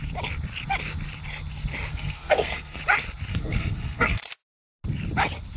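A dog whining in short high whimpers and yips, repeated many times over a steady low rumble. The sound drops out completely twice, for about half a second each, near the start and about four seconds in.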